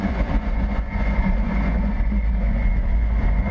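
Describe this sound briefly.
Caterham Seven's engine running under load while lapping a circuit, heard from inside the open cockpit over heavy wind rumble.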